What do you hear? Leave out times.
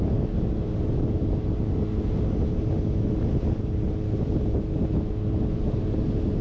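Motorcycle riding at a steady pace.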